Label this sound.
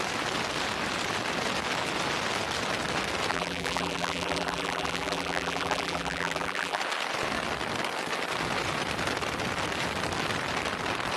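motorcycle wind noise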